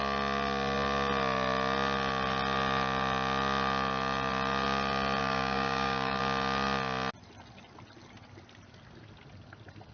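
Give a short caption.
Small engine running on hydrogen gas, driving a 12-volt electric motor as a generator.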